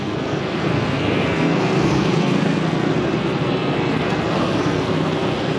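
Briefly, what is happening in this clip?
Street traffic heard from a moving motorbike: a steady mix of motorbike and car engines and road noise.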